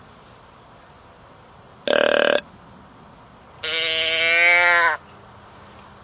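Deer calling: a short, loud, raspy grunt, then about a second and a half later a longer, steady bleat that swells slightly before cutting off.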